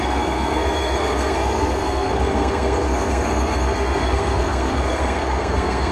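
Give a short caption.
Two diesel locomotives working hard, hauling a heavy loaded scrap train up a grade, with the engines' steady low rumble under it all.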